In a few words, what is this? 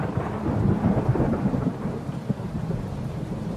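thunderstorm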